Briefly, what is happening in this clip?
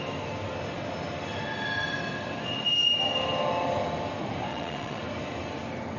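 Steady din of a forge shop around an electro-hydraulic forging hammer.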